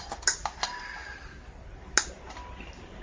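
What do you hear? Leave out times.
Plastic zip ties being fastened around wires and trimmed: a scattering of short, sharp clicks and snips.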